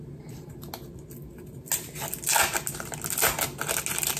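Clear plastic wrapper of an individually wrapped processed cheddar slice crinkling as it is peeled off. There are irregular crackles starting about two seconds in.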